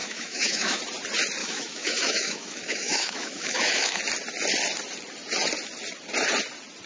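Rustling and crunching of dry leaves, grass and undergrowth as someone moves through the brush, in uneven bursts about once a second.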